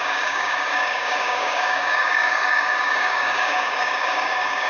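Bentwood Vertical 63 electric coffee grinder running steadily, its motor driving 63 mm flat burrs through coffee at an espresso-fine setting: an even whir with a steady high tone. It starts abruptly as the grind begins.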